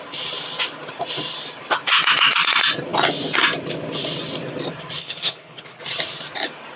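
Wooden tools handled on a wooden workbench: a burst of rattling and clatter about one and a half seconds in as the plane body is put down and a chisel picked up, then light clicks and scrapes as the chisel is worked into the wooden plane's blade slot.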